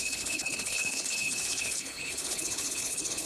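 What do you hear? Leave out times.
Lathe parting a spinning steel ring.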